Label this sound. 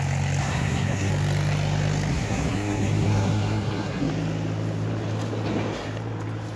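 engine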